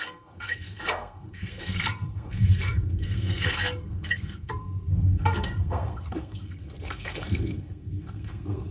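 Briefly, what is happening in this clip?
Damp cloth wiping and rubbing grout haze off freshly grouted ceramic floor tiles, in repeated short wet strokes.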